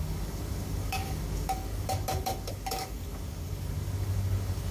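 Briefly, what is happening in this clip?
Kale stems frying in a pan on a gas camp stove, stirred with a metal spatula.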